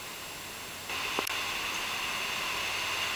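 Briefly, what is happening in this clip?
Iguaçu Falls at the Devil's Throat.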